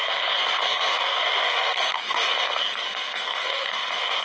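RadioShack pocket AM/FM radio used as a ghost box, sweeping through the AM band: a steady stream of static hiss chopped by rapid clicks as it jumps from station to station, with two sharper pops a little after two seconds in.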